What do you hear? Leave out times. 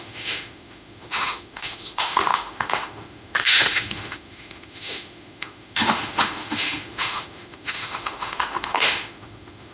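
Small plastic containers of glitter being handled: lids clicking and snapping open, plastic tapping, and glitter and sequins rattling as they are shaken out. The clicks and rustles come irregularly, a few of them sharp and loud.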